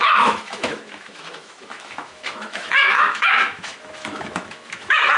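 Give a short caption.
Old English Sheepdog puppies barking.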